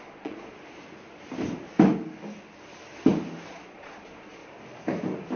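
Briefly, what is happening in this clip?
Cardboard keyboard carton being handled and opened: a series of short knocks and thumps.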